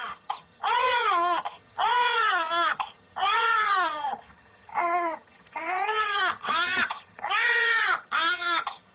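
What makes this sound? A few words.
baby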